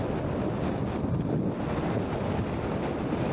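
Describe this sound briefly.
Wind buffeting the microphone of a camera on a moving scooter at speed, a steady loud rush with road and engine noise underneath.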